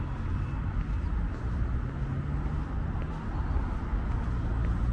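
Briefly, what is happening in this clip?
Street traffic: the low rumble of motor vehicles.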